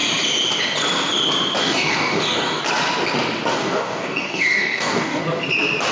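Badminton doubles rally on an indoor court: many short, high squeaks from court shoes on the floor, mixed with the sharp taps of rackets striking the shuttlecock.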